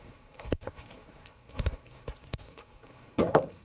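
Footsteps on a hard surface, a few spaced steps, then a cluster of louder thumps near the end.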